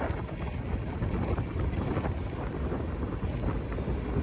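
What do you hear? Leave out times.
Freight train of covered hopper cars rolling past: a steady, loud rumble of steel wheels on rail, with wind buffeting the microphone.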